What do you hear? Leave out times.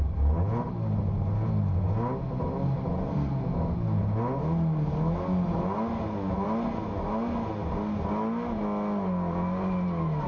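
Rally car engine at full stage pace, heard inside the roll-caged cabin.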